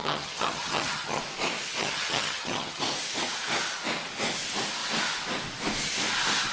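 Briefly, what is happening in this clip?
Ex-Deutsche Reichsbahn class 52 2-10-0 steam locomotive 56 548, built by Floridsdorf in 1943, working a train with a regular exhaust beat and hissing steam, growing louder as it draws near.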